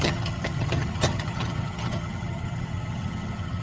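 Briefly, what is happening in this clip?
Takeuchi TB135 mini excavator's diesel engine running steadily as it digs, with scattered knocks and cracks of the bucket working dirt, roots and a stump.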